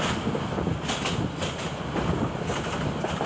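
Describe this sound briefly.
Railway carriage running along the track: a steady rumble and rattle of the wheels on the rails, with frequent clacks as the wheels cross the rail joints.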